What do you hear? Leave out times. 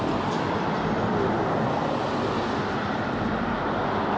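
Slow car traffic: several cars' engines running and tyres rolling on pavement, a steady mixed noise with faint rises and falls in engine pitch.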